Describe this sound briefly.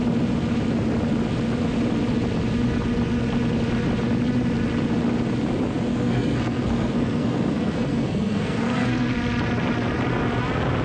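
Traxxas Aton quadcopter's propellers and motors whining steadily, heard close from the camera on the drone itself.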